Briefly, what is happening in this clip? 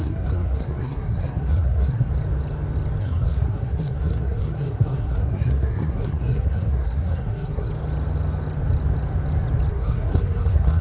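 Crickets chirping in a steady, rapid, even pulse, over a faint low rumble from a distant Class 37 diesel locomotive's English Electric V12 engine working a loaded ballast train.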